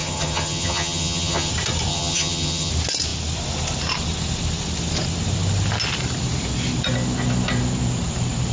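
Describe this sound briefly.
Small hammer striking out the brake caliper retaining pin on a Dana 60 kingpin front axle: scattered light metallic taps.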